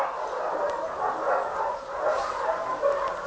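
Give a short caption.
A dog whining and yipping almost without pause, in high-pitched squeals.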